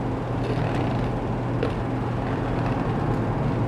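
Steady low background hum with one faint click a little under two seconds in.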